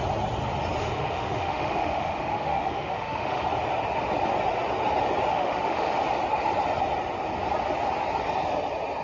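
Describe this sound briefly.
Pair of Class 37 diesel locomotives, English Electric V12 engines, thrashing under full power as they pass.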